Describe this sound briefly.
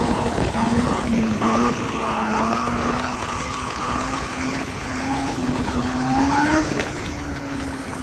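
Motorcycle engine running as the bike is ridden, with wind on the microphone. Its pitch holds steady.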